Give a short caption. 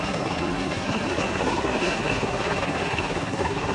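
Navy H-60 Seahawk helicopters in flight.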